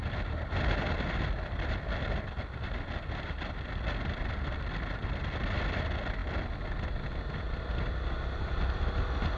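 Honda NC750X DCT motorcycle riding at road speed: a steady rush of wind buffeting over the on-bike microphone, mixed with engine and tyre noise, deepest in the low end.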